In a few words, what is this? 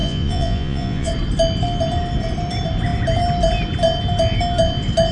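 cowbell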